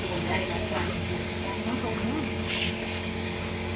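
A steady low mechanical hum, like a motor or engine running, holding one pitch throughout, with faint voices behind it.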